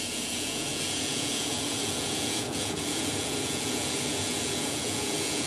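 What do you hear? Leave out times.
Laser engraver with rotary attachment running a test pattern: a steady rush of air with a machine hum underneath.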